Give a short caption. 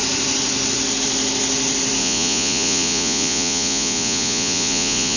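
CNC slot-mortising machine cutting a slot in a wooden block with its spindle-driven router bit.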